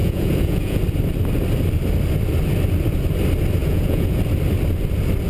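Cabin noise of a turbocharged Ford Probe GT on the move: its 2.5-litre KL V6 engine and road noise make a steady low rumble at an even pitch, with no revving up or down.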